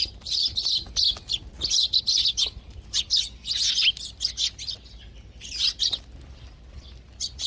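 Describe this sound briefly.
A feeding flock of Eurasian tree sparrows chirping, in busy bursts of many overlapping high chirps with short lulls between them.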